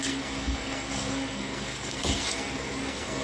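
Hand-loading .22 LR cartridges: small clicks of rounds being picked out of a plastic bag and fed into a clear tube, with one sharp, louder click about one and a half seconds in, over a low steady hum.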